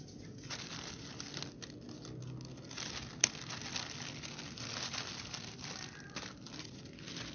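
A plastic fruit-protection bag crinkling and rustling as it is cut open with scissors and pulled off a star fruit, with one sharp snip about three and a half seconds in.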